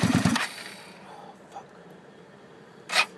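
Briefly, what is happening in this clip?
Suzuki SV650's V-twin engine cranking on the starter for its first start after an engine failure.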